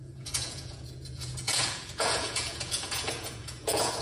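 Kitchen items clattering as they are handled: two sharp knocks close together about two seconds in and another near the end, with smaller clicks between them.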